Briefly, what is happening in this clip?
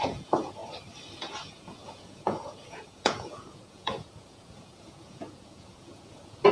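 Wooden spatula stirring wet okra in a thin aluminium kadai.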